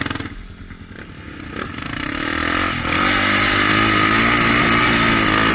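Quad bike (ATV) engine pulsing at low revs, then picking up from about two seconds in and running steadily at high revs.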